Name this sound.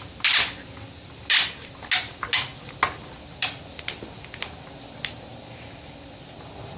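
screwdriver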